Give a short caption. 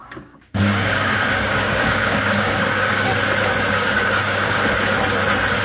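Philips LatteGo 5400 bean-to-cup espresso machine starting a drink: a short mechanical whirr from the machine.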